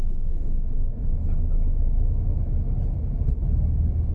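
Low, steady rumble of a city bus's engine and running gear, heard from inside the cabin while the bus drives.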